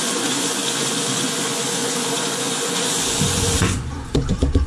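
Bathroom sink faucet running, its stream splashing into the basin over the pop-up drain stopper being rinsed under it. The water cuts off a little under four seconds in, followed by a few sharp clicks and knocks at the drain.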